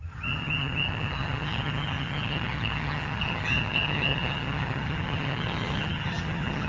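A bird calling outdoors in short chirps, three in quick succession, repeated about three times, over a steady low background rumble.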